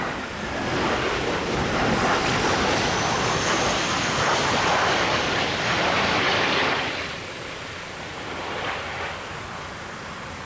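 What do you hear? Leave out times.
Airliner engines passing close: a broad engine noise with a high whine that slides in pitch.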